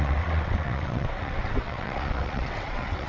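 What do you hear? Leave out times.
A low steady rumble.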